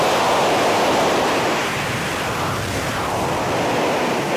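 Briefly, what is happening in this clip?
Wind rushing over the microphone of a camera carried in wingsuit flight.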